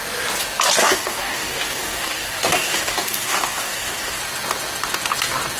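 Scattered faint clicks and ticks, a second or so apart, from a brown glass bottle that has been heated to a glow in a microwave by a paperclip inside it: the hot, melted glass crackling as it begins to cool.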